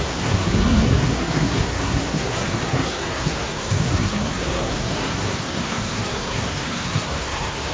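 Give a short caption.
Steady rain hiss.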